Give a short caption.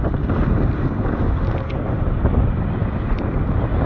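Gusty wind buffeting a board-mounted action camera's microphone while windfoiling, heard as a dense, steady low rumble.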